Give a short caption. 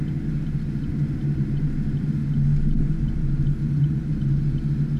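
A car driving, heard from inside the cabin.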